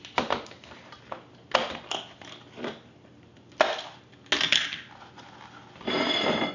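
Kitchenware being handled on a countertop: a ceramic plate and a small glass storage container set down and opened. Several separate clinks and knocks, with a longer rattling scrape near the end.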